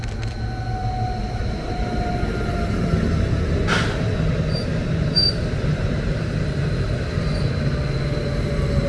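Westfalenbahn Stadler FLIRT electric multiple unit passing close along the platform: a low rumble of wheels on rail under a faint electric whine that falls slowly in pitch. There is a click about three seconds in and brief high squeaks a second or so later.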